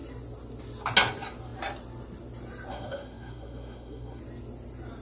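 A wire skimmer gives one sharp clack against the cookware about a second in, with a couple of lighter knocks around it, while dough-wrapped Oreos fry quietly in oil over a low steady hum.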